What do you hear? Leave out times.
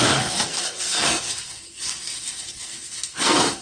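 Thin clear plastic disposable gloves rustling as they are pulled onto the hands, in a few short crinkles.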